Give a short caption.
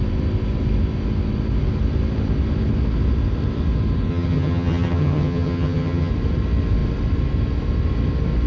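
A sport motorcycle's engine cruising steadily at about 55 to 70 km/h, heard from the rider's seat under heavy wind noise on the microphone.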